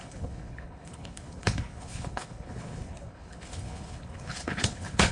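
Cardboard shipping box being opened by hand: the packing tape is cut and the flaps are pulled open, giving scattered cardboard crackles and a few sharper scrapes and thumps about one and a half seconds in and near the end.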